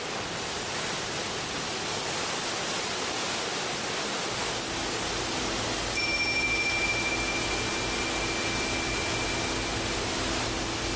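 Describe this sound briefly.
Waterfall rushing steadily.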